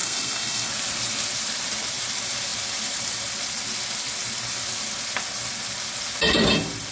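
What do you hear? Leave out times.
Boiled chopped spinach frying in onion-tomato masala in a non-stick frying pan.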